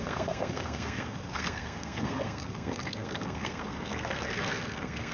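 Sea water sloshing and trickling around a kayak resting on a whale's back, with scattered small splashes and taps, over a low wind rumble on the microphone.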